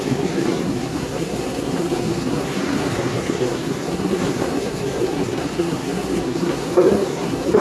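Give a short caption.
Steady hum of running factory machinery, the large enclosed injection moulding machines of a plastics plant, with a steady pitched drone.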